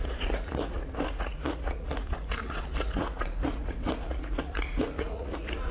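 Close-miked biting and chewing of crispy, sauce-glazed fried chicken: a dense run of irregular crunches and crackles, over a steady low hum.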